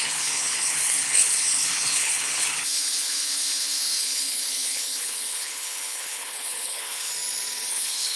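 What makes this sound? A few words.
angle grinder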